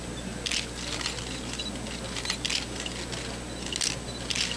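Camera shutters clicking as press photographers take pictures: a handful of short, separate clicks, the sharpest a little past three and a half seconds in.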